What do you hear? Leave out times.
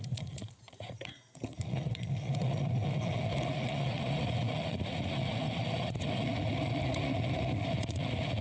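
Steady traffic and road noise heard from a moving bicycle, with motor vehicle engines running nearby.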